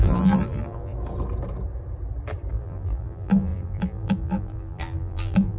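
A handful of light clicks and taps, irregularly spaced, starting about two and a half seconds in, over a faint steady hum.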